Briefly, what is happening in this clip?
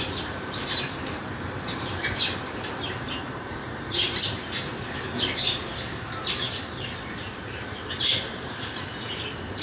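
Birds chirping in short, irregular calls over a low, steady background rumble.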